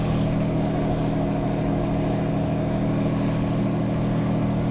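A steady low machine hum at an even level, without breaks or changes.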